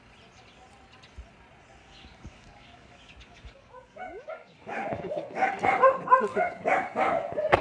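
Dogs barking and yipping in quick succession, starting about halfway through after a quiet stretch, with a short rising whine just before.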